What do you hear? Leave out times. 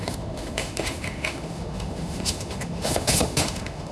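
A tarot deck being shuffled and handled by hand.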